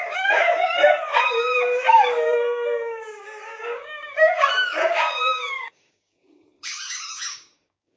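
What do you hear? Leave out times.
An Alaskan malamute howling in long, wavering yowls whose pitch slides up and down, in two long stretches with a short break between them.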